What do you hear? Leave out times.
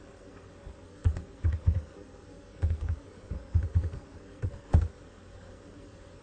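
Computer keyboard typing in short irregular bursts of keystrokes with pauses between them, over a faint steady hum.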